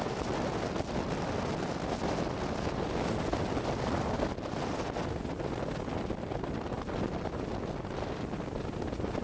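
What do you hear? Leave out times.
Steady wind buffeting the microphone aboard a sailboat under sail, with water rushing along the hull underneath.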